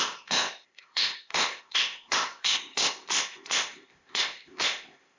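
Foil-wrapped plastic surprise egg shaken hard in the hand: about a dozen sharp crackling rattles, two to three a second, as the wrapper crinkles and the toy capsule knocks inside.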